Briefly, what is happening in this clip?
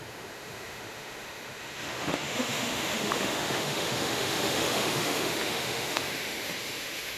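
Gentle surf breaking and washing up a sandy beach.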